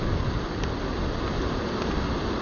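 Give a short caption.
Scattered sharp clicks and taps.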